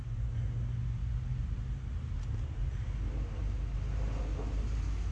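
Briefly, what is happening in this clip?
A steady low rumble.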